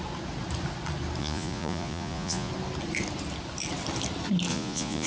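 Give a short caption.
A small child quietly chewing candy-coated chocolates, with faint clicks and smacks from the mouth.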